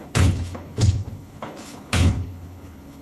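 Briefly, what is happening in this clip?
A run of about seven heavy, irregularly spaced thuds: a dancer's body dropping and landing on a stage floor.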